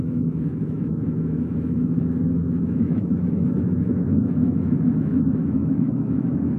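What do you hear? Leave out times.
A car driving along the road: a steady low rumble of tyres and engine, with a faint steady hum in it.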